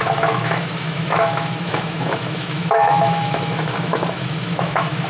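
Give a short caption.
Pork shoulder searing in a hot pan, its meaty sides being browned, with a steady sizzle. Several metal clinks of tongs against the pan as the meat is turned.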